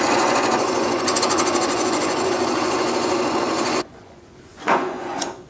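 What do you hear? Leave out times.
Gouge cutting a spinning wooden duck call blank on a wood lathe.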